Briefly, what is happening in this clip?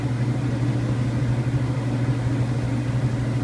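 Steady low mechanical hum with a faint hiss, unchanging throughout.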